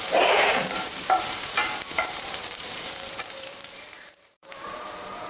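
Sliced onions sizzling in a nonstick frying pan as they are stirred with a wooden spatula, with a louder burst of sizzle and scraping about half a second in and a few light knocks of the spatula. The sound cuts out briefly near the end.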